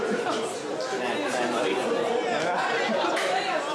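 Many voices of onlookers and players talking and calling over one another, with one sharp knock about three seconds in.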